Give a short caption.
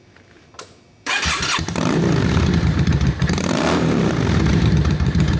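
Two short clicks.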